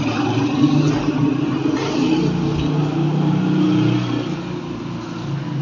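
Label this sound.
engine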